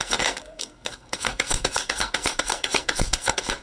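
A deck of tarot cards being shuffled by hand: a rapid run of card clicks and flicks, with a short lull about a second in before it picks up again.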